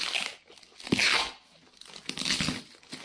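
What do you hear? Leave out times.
Clear packing tape and plastic wrap being peeled and torn by hand off a cardboard parcel.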